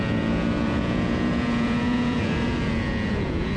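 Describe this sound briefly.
A 400 cc supersport racing motorcycle's engine heard from onboard at race pace. It revs up through quick gear changes.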